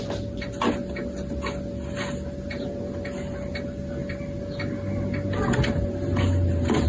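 Kitten moving inside a small cardboard box: a few faint scratches and taps on the cardboard, the sharpest about six and a half seconds in, over a faint steady hum.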